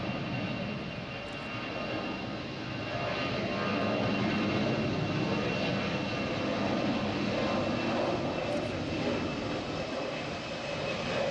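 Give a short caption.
Airbus A320-family airliner's twin jet engines running at takeoff thrust during the takeoff roll.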